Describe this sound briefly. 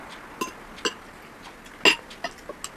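Metal spoon and fork clinking against a glass bowl while eating, about a dozen sharp, irregularly spaced clinks.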